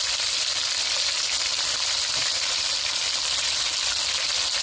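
Pork and chicken pieces frying in oil in a nonstick pan, browning: a steady sizzle with light crackling.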